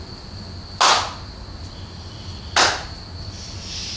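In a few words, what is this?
hand claps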